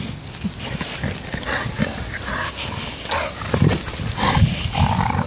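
Labrador–American bulldog cross making short, irregular breathing and mouth sounds as she plays with a ball on grass, a few louder ones in the second half.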